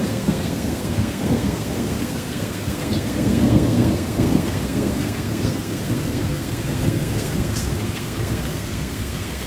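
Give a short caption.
Deep rolling thunder over steady rain.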